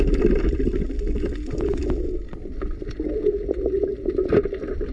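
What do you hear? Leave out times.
Muffled underwater water sound from a camera in a waterproof housing: water swirling and gurgling, with scattered sharp clicks.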